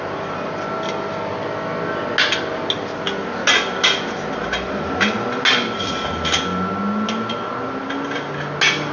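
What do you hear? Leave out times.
Aviation snips cutting through a metal drywall profile and the profile being bent by hand.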